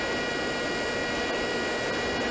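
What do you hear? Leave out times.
Wing Wing Z-84 flying wing's electric pusher motor and propeller whining at a steady pitch in flight, with wind rushing over the onboard microphone.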